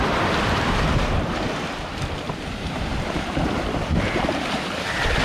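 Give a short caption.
Small surf washing up onto a sandy beach, rising and falling, with wind rumbling on the microphone.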